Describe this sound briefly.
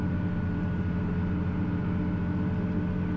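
Case IH Quadtrac tractor's engine running steadily, heard from inside the cab while the tractor pulls a disc air drill through the field. A thin steady whine sits over the low drone.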